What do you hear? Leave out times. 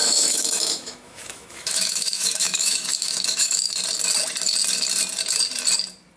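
Small steel screws and bolts rattling and clinking in a plastic strainer and cup, being handled during cold bluing.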